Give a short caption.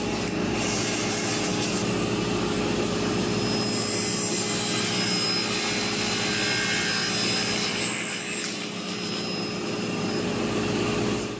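Table saw with an 80-tooth crosscut blade running steadily while making 45-degree mitre cuts in walnut on a crosscut sled.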